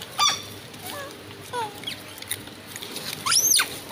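Long-tailed macaques giving short high-pitched squeaks and squeals, several in turn; the loudest, near the end, sweeps up in pitch and back down.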